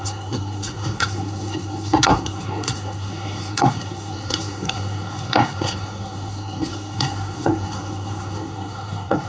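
A wooden rolling pin knocking and tapping on a wooden rolling board (chakla) while puri dough is rolled out: irregular sharp knocks every second or so, the loudest about 2, 3.5 and 5.5 seconds in, over a steady low hum.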